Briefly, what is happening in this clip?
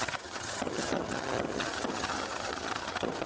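Aerial fireworks shells bursting in quick succession: many sharp bangs over a continuous hissing crackle of burning stars.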